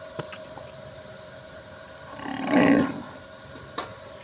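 One short, rough call from the cattle, under a second long, about two and a half seconds in. Two faint sharp clicks come before and after it.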